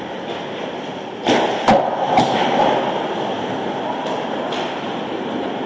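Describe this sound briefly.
Ice hockey play on an indoor rink.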